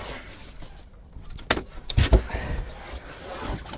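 Knocks and rattling of fishing gear being handled on a small boat's deck, with a few sharp clacks about two seconds in.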